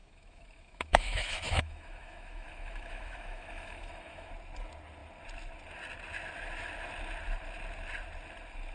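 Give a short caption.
A Giant downhill mountain bike ridden fast down a dirt and gravel trail, tyres rolling over loose ground with rushing wind noise on a helmet-mounted microphone.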